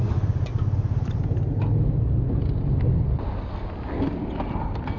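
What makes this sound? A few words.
freight train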